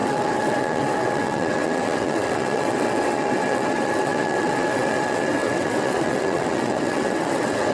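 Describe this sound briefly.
Hankyu Kyoto Line electric train running steadily at speed, heard from the front of the train: a continuous rumble of wheels on the rails with a steady high whine over it.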